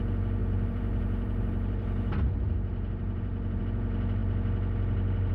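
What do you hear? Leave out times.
Yanmar diesel engine of a 6.2-ton mini excavator running steadily while the boom and arm are worked hydraulically.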